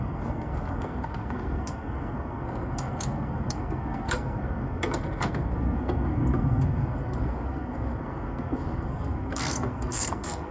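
Ratchet wrench clicking as a 10 mm bolt is turned out, in scattered strokes with a quicker run of clicks near the end. A low rumble runs underneath and peaks about midway.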